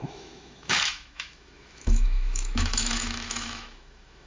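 Loose plastic Lego pieces clattering as they are handled. A sharp clack comes about a second in, then a longer rattle of pieces being stirred and shifted from about two seconds in until near four seconds.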